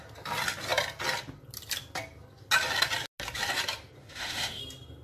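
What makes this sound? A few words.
ladle stirring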